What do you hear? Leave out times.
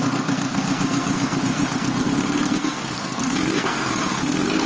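Freshly built Steyr Puch 750 air-cooled flat-twin engine on its first start.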